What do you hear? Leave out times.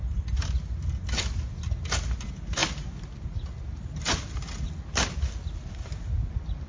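Machete swinging and slashing through thick grass and brush.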